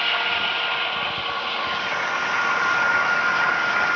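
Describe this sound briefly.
Fluxe JTF150 single-phase electric jet pump (1.1 kW, 2900 rpm) running steadily for irrigation: a constant motor hum with a steady high whine over an even rushing noise.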